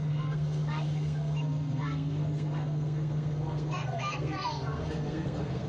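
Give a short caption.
Metro train running along an elevated track, heard from inside the car: a steady low hum.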